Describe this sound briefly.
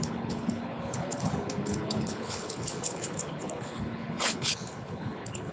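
Small metallic clicks and rattles of steel hex nuts being handled on a threaded rod: a rapid, irregular run of light ticks.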